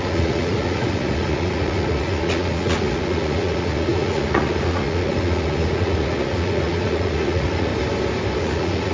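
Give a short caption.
Gas forge burner running with a steady rushing noise while a sword blade heats for hardening, with a few faint metallic clicks.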